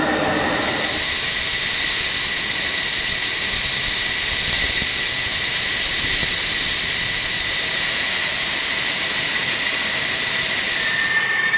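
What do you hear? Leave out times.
F-16 fighter jet engines whining on the ramp.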